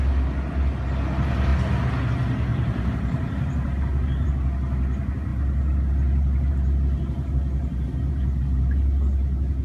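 Bass boat's outboard motor running steadily at low speed, a steady low rumble.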